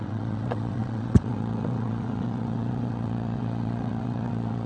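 An engine idling steadily with an even hum, and a single sharp click about one and a half seconds in.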